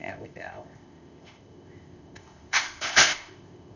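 Kitchen handling noise: three short, loud rustling scrapes close together about two and a half seconds in, as a knife is put down and the parchment paper under a cake slab is handled.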